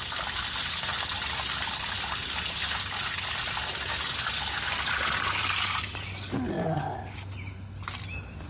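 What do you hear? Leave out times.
Water draining in a steady stream out of a tractor-mounted sprayer's plastic tank, to bring the tank down from over-full.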